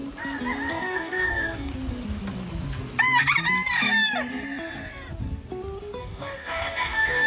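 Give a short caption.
Gamefowl roosters crowing, about four crows in turn.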